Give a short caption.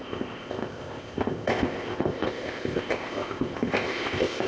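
Many fireworks and firecrackers going off across a neighbourhood: a dense, continuous crackle of bangs and pops, near and distant.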